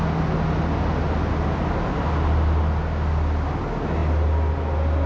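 Diesel engine idling with a steady low rumble and a deep hum that fades about four seconds in.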